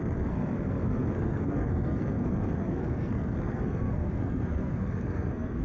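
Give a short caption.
Steady wind rumble on the microphone of a camera riding on a moving mountain bike on a tarmac lane. It dips a little.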